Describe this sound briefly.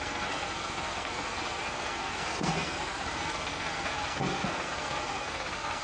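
Tractor engines running steadily at idle, with a few short sharp knocks.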